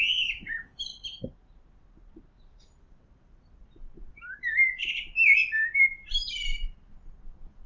Field-recording of a blackbird in my garden in the morning. Recorded with a Zoom H5 and post-processed with Audacity.